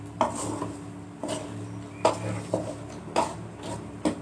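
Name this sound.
spatula stirring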